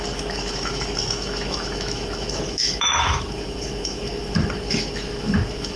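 Serving spoon knocking and scraping in a steel cooking pot as curry is dished out, with one sharp metallic clatter about two and a half seconds in and a few lighter knocks after it.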